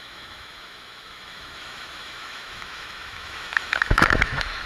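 Waterfall rushing steadily, growing louder as the microphone nears it. From about three and a half seconds in, water and spray strike the microphone directly in loud, irregular splashes and knocks.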